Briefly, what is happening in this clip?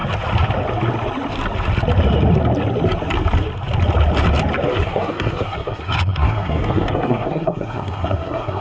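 Churning water and bubbles heard underwater, with a pulsing low rumble as a great white shark thrashes against a diving cage, and a few sharp knocks.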